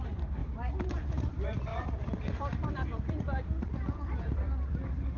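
Indistinct voices of people talking in the background, with a few scattered dull thuds and a steady low rumble underneath.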